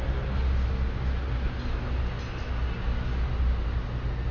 Guangming St., Xindian Dist., New Taipei City - Beef noodle shop
Beef noodle shop
New Taipei City, Taiwan, 5 December 2016